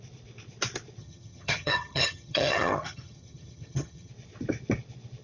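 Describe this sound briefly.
Metal kitchen utensils clinking against a cast-iron griddle and dishes.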